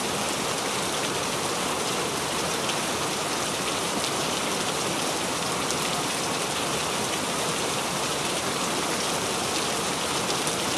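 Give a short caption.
Steady rain.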